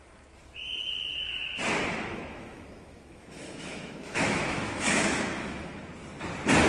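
A short high steady tone, then four heavy slams, each ringing on in the echoing steel-and-concrete cellhouse; the last, near the end, is the loudest. Steel cell doors are the likely source of the slams.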